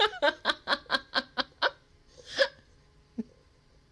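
A woman laughing hard: a rapid, even string of short "ha" bursts, about four or five a second, that stops a little before two seconds in, followed by one more laugh burst.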